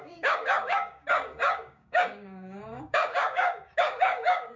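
Mixed-breed dogs barking at food they are begging for, in quick runs of two or three loud barks. About two seconds in, a long, wavering whining howl breaks the barking.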